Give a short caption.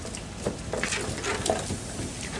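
Scattered small clicks, knocks and rustles of bottle, cup and food being handled at a table.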